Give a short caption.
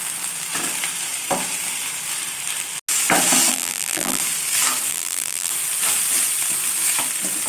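Flat beans sizzling in a pan while a wooden spatula stirs them: a steady hiss.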